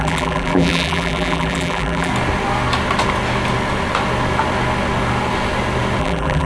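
Typing on a computer keyboard: a few scattered key clicks as a web address is typed, over a steady low hum. One sharper, louder knock comes about half a second in.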